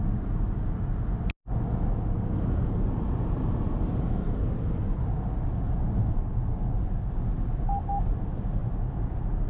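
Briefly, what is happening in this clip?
Steady road and tyre noise of a moving car heard from inside the cabin.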